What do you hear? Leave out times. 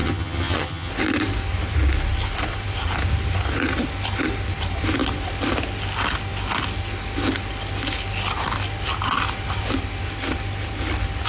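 Freezer frost being bitten and chewed close to the microphone.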